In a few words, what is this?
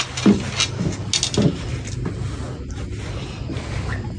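fish handling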